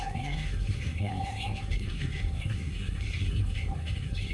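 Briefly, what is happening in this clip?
Night-time container-port waterfront ambience.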